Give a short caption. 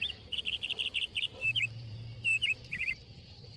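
Small songbird chirping.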